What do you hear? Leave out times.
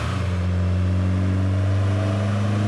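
Turbocharged 4G63 four-cylinder of a 2G Mitsubishi Eclipse AWD with an FP3065 turbo, run on pump gas on a chassis dyno. After a couple of short revs it makes two full-throttle pulls, each climbing steadily in revs to a loud high-rpm roar before the revs fall away as the throttle closes.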